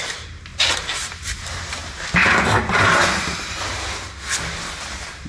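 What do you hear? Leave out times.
Knocks and clatter of tools and parts being handled in a workshop.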